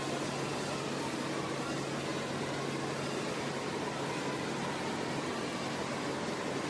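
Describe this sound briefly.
Loud, steady rushing noise of factory machinery.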